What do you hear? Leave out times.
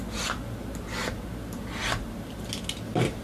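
A small cutter slitting the shrink-wrap on sealed card boxes: a run of short scratchy strokes and light taps.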